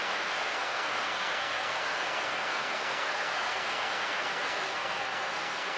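JR Central KiHa 85 series diesel railcars running steadily with their Cummins diesel engines exhausting from the roof. The sound is a steady rushing drone with no breaks.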